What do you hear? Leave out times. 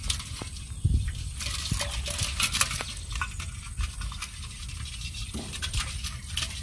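Live shrimp and small eels flicking and wriggling in a little water in a pot.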